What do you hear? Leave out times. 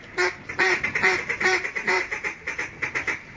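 Rapid duck quacking and chatter in long, fast runs, broken by a few short pauses.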